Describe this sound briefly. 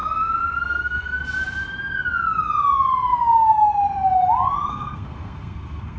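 Emergency vehicle siren wailing in two slow rise-and-fall cycles.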